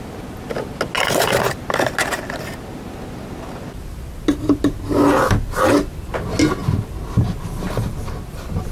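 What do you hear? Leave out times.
Cardboard being cut and handled.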